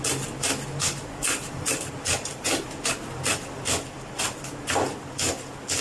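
Kitchen knife finely chopping green chillies on a plastic cutting board: a steady run of light, sharp taps of the blade on the board, about two and a half a second.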